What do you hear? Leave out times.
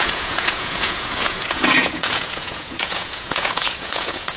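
Charcoal embers crackling, with a dozen or so sharp, irregular pops.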